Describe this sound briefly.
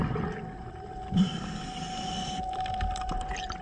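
Underwater sound picked up by a diver's camera: water rushing and gurgling past the housing, with a steady whine held throughout.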